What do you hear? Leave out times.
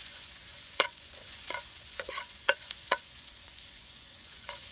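Food sizzling in a non-stick frying pan while a metal spatula stirs it, with irregular sharp clicks and scrapes of the spatula against the pan.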